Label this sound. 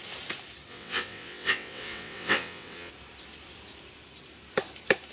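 insects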